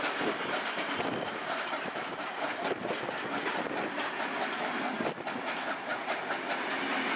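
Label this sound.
steam train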